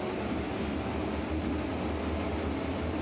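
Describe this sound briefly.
Inside an MTR M-Train car as the train pulls out of a station.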